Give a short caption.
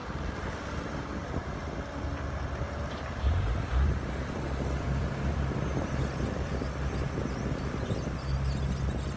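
Caterpillar 120B excavator's diesel engine running.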